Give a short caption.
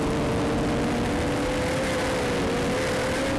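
ZMR250 mini-quadcopter's electric motors and propellers whining in flight, a steady tone that wavers in pitch with the throttle and dips briefly a couple of times, over a rushing noise. The sound is loud and distorted.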